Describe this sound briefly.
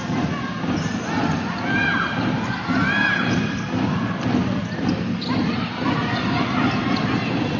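Sound of a futsal match in an indoor hall: the ball being kicked and bouncing on the hard court, players calling out and a steady crowd din in the stands, echoing in the hall.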